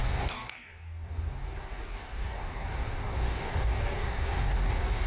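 A three-cushion carom billiards shot: a sharp click of the cue tip on the cue ball about half a second in, then a few faint clicks of the balls meeting and touching the cushions, over a low hall hum.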